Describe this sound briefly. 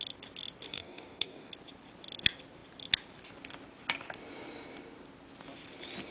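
Pre-1920 Zenith alarm watch's alarm going off.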